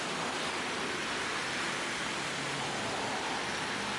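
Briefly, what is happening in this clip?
Steady hiss of rain and tyres on a wet road as a column of emergency vehicles drives past.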